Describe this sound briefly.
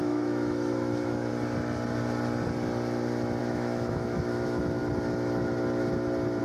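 A boat's motor running steadily at one even pitch.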